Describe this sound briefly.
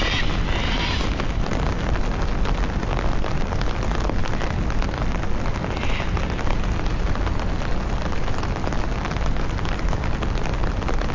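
Steady rain falling, with many sharp ticks of single drops striking close by.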